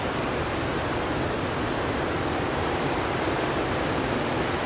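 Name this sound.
ocean surf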